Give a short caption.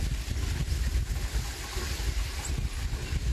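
Wind buffeting the microphone, a loud, steady low rumble.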